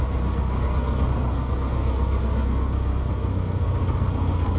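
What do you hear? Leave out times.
Cessna 152's four-cylinder Lycoming engine and propeller running, heard from inside the cabin as a loud steady drone.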